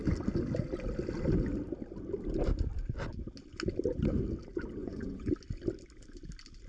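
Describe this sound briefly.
Muffled underwater water noise, the uneven low wash of water moving around a camera housing as a freediver swims.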